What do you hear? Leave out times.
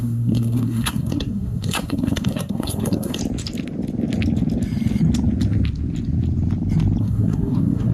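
A kitten purring steadily and low.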